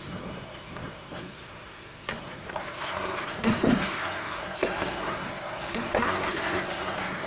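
Potato chunks frying in a pot with a faint sizzle. From about one and a half seconds in, a plastic spatula stirs them, with scrapes and knocks against the pot and the sizzle growing louder.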